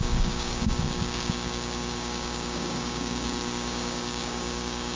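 Steady low electrical hum from the room's microphone and sound system, with a few soft low thumps in the first second and a half.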